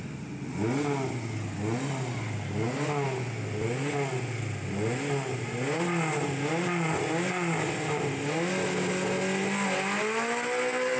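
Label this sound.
race car engine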